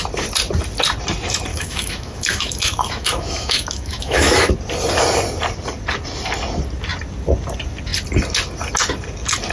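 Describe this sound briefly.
Close-up mouth sounds of eating rice and dal by hand: wet chewing and lip smacks, heard as many short sharp clicks.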